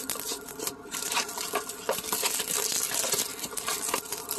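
Rolled diamond painting canvas with its clear plastic film cover being handled and rolled back the other way, the film crinkling in faint scattered crackles.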